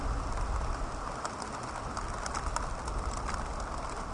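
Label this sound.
rain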